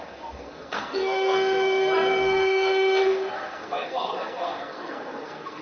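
Gymnasium scoreboard horn sounding one steady, buzzing tone for about two seconds, starting about half a second in, over faint gym noise.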